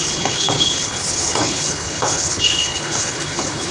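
A hand squeezing and mixing wet shredded potato with gram-flour batter in an aluminium bowl: irregular squelching clicks over a steady hiss.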